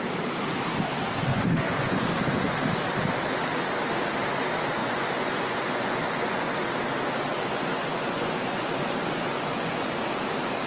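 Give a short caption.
Steady rushing of water: heavy monsoon rain together with a flood stream running through the garden.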